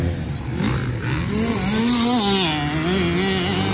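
Gas Gas 65 two-stroke dirt bike engine revving as it is ridden around the track. Its pitch wavers up and down, climbs to its highest and loudest about halfway through, then settles lower.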